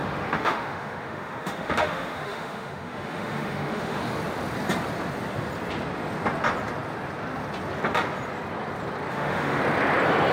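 Steady city traffic noise with several short, sharp knocks. About nine seconds in, the rushing noise of an approaching formation of military jets starts to swell and grows louder.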